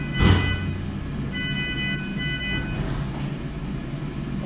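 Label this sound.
hum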